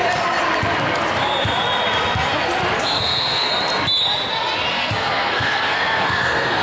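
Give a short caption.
Echoing indoor volleyball-hall din: a mix of many players' and spectators' voices, with the ball being hit and sneakers squeaking on the hardwood court. Short high whistle-like tones come at intervals.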